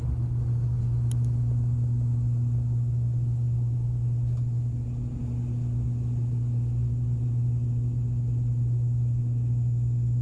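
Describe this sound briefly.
Cabin drone of an ATR 72-600's turboprop engine and six-bladed propeller, heard from the seat beside it.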